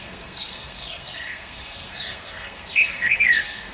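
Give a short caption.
Birds chirping: a quick run of short, high chirps.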